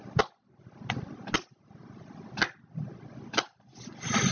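A person making loud kissing smacks with the lips: five sharp smacks at uneven spacing, then a short breathy rush near the end.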